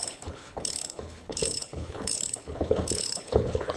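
Ratchet wrench tightening a nut, its pawl clicking in a short burst on each back-swing, about five strokes, roughly one every three-quarters of a second.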